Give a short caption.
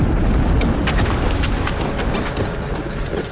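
Paramotor engine running at low power under heavy wind rush during a landing approach.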